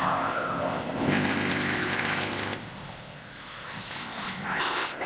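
Motocross motorcycle engines revving up and down as bikes run down the track, loud for about three seconds. Then fainter engine sound rises and falls, with one sharp click about three and a half seconds in.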